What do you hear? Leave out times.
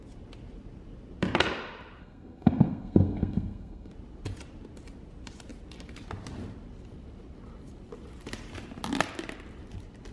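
Unboxing noises from an AirPods Max retail box: irregular crinkling and tearing of the wrapping.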